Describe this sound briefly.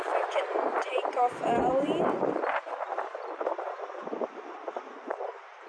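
Indistinct chatter of voices.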